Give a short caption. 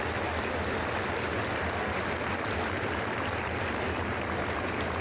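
Audience applauding in a large hall, a dense steady clatter of many hands.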